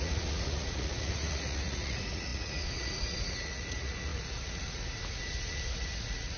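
Rumble of a passing train, steady and slowly fading, with a thin steady high whine over it.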